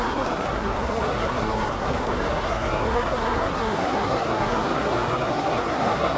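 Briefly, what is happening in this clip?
Fast mountain stream rushing over rocks in loud, steady whitewater close by.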